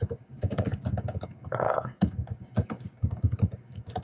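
Typing on a computer keyboard: an uneven run of quick keystrokes with a few short pauses.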